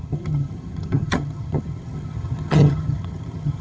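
The driver's door of a 2014 Kia Sorento swung shut with one solid thud, almost three seconds in. A few sharp clicks from inside the car come a little earlier.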